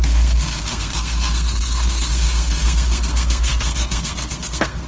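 Stiff stencil brush scrubbing back and forth over a plastic stencil, burnishing gilding flakes into its holes: a faint, fast, scratchy brushing.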